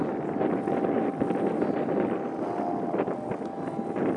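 A 5 hp Suzuki outboard motor running steadily under way, heard as a thin steady whine under a noisy rush of wind on the microphone.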